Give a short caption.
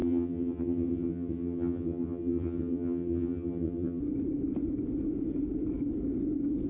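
Wind rushing over the microphone of a bicycle-mounted camera while riding, with tyre and road rumble: a loud, steady low drone with faint scattered rattles.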